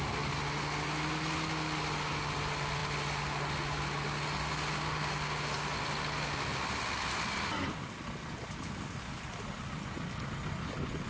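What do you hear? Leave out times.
Engine running steadily.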